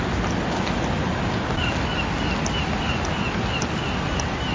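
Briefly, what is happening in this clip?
Steady rain with wind buffeting the microphone, and scattered sharp ticks of raindrops.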